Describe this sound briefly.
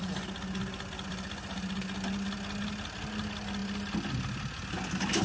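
A farm tractor's diesel engine running at a steady idle, a low even hum with a fast regular firing beat.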